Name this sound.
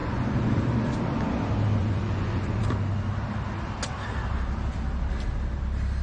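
engine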